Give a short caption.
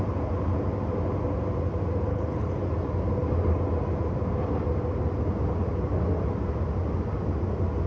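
Metro-Cammell M-Train electric multiple unit running between stations, heard from inside the passenger car: a steady low rumble of wheels, motors and running gear.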